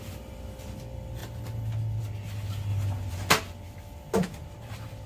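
Two sharp knocks a little under a second apart, made as a roll of kitchen paper is handled over a kitchen counter, heard against a low steady hum.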